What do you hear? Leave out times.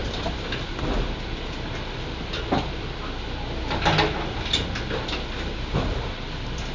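Shipboard vertical stores conveyor running: a steady low rumble with irregular knocks and clatter as its slatted trays cycle and boxes are set on them.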